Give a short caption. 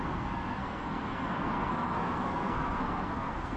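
Road traffic going by.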